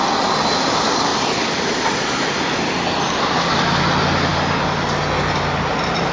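Road vehicles driving over a railroad grade crossing, a steady traffic noise. A low engine hum comes in about three and a half seconds in and holds steady.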